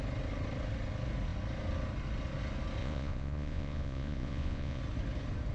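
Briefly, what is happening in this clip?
An off-road motorcycle's single-cylinder engine running steadily under way, likely a KTM 690 Enduro.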